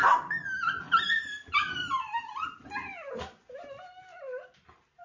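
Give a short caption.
A Welsh corgi correcting a young mixed-breed puppy.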